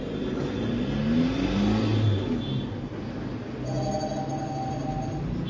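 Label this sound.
vehicle engine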